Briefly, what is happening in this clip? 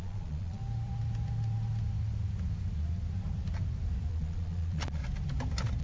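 A steady low rumble.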